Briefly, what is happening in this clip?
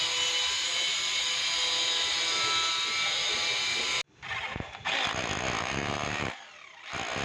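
An electric rotary hammer with a chisel bit chipping into a concrete and plaster wall.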